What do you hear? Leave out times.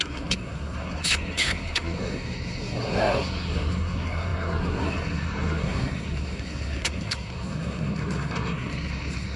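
Tractor engine running steadily, a low drone, with a few short sharp clicks at scattered moments.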